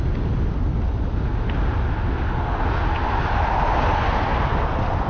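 Wind buffeting a cap-mounted GoPro's microphone while riding, a steady low rumble. In the middle a hiss swells and fades over a few seconds.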